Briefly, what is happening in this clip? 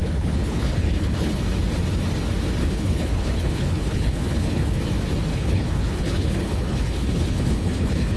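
Steady low engine rumble that holds at an even level throughout.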